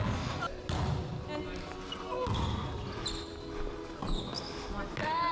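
Volleyball rally in a gymnasium: sharp smacks of hands and arms on the ball, the serve and then passes and hits, four in all, a second or two apart and echoing in the hall, with players' voices calling in between.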